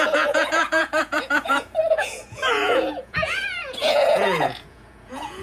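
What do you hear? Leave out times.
A person laughing hard.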